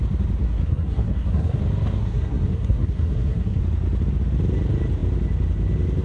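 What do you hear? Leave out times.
Side-by-side UTV engines running steadily.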